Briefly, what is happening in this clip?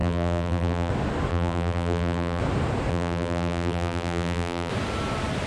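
River water rushing over rock ledges and cascades of a waterfall.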